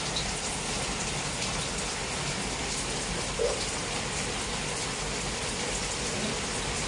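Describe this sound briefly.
Steady hiss of rain falling, with a few faint soft taps and rustles of dry leaves and paper being handled on a wooden floor.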